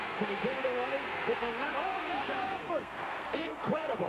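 A male television play-by-play announcer talking over the steady noise of a large stadium crowd during a punt return.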